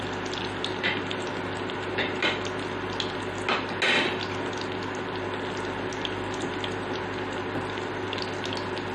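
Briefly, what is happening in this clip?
Eggplant omelettes frying in oil in a nonstick pan: a steady sizzle.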